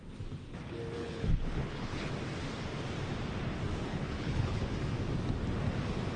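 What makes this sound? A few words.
rushing noise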